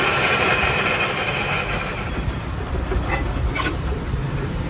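Lathe turning a black stone mortar blank, the cutting tool scraping the spinning stone with a steady grinding noise and a faint whine that fades out about halfway through. A couple of light metallic clinks come a little past halfway.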